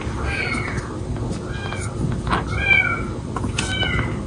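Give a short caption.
A very young kitten mewing.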